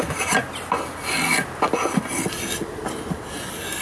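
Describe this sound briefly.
Hand edge tools cutting wood: a chisel paring, and a small blade shaving a thin spindle, heard as a run of scraping strokes and sharp clicks.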